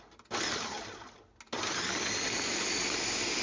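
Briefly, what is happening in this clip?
Ninja countertop blender chopping a jug of spinach, strawberries, blueberries, bananas and water into a smoothie.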